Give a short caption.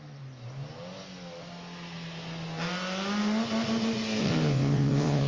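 Peugeot 206 rally car engine at full stage pace, revving hard, its pitch climbing and dropping again and again through gear changes and lifts off the throttle. It starts faint and grows loud as the car approaches, and is heard from several spots along the stage in turn.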